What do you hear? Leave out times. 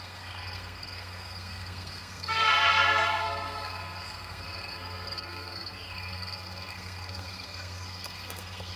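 Locomotive horn on an Indiana Railroad SD9043MAC leading an approaching freight train, sounding three blasts.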